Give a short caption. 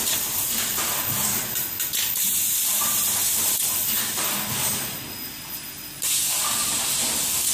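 Semi-automatic rigid box folding machine running.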